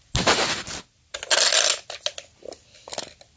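Two short bursts of scraping, rustling handling noise, followed by a few small clicks.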